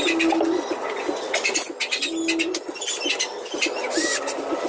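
Plywood cabinet panels being handled and fitted, with light knocks and scrapes, and three short low hums about two seconds apart.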